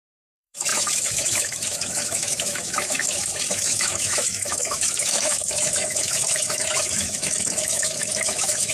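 Water running from a kitchen tap and splashing over fish pieces being rinsed by hand in a steel sink. It starts suddenly about half a second in and cuts off abruptly near the end.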